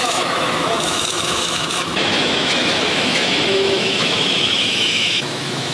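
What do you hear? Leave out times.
Loud, continuous steel-fabrication shop noise from metalwork on a steel excavator bucket, changing abruptly several times.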